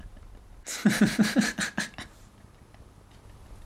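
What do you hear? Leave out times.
A man laughing in two short bouts of quick, pulsed chuckles.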